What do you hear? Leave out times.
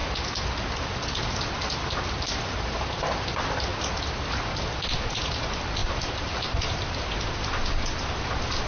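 Steady rain falling, with many separate drops tapping sharply over an even hiss.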